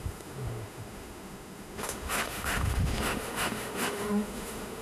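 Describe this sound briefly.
Honeybees buzzing around their hives.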